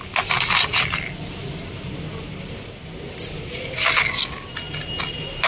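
Light clicks and rustles from something being handled, in three short groups: a cluster about half a second in, another about four seconds in, and two sharp clicks near the end.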